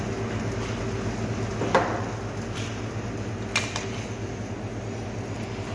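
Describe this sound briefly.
Steady machine hum.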